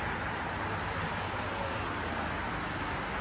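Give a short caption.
City street traffic: motor vehicle engines running and passing.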